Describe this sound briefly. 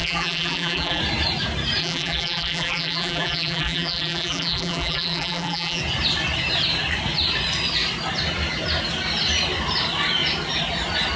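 Small birds chirping in a rapid, unbroken series of short, high, falling chirps.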